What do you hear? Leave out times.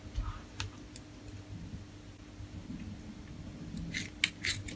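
Kitchen scissors snipping open a whole fish's belly.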